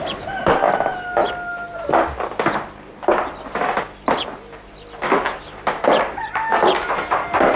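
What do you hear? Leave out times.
Birds calling repeatedly.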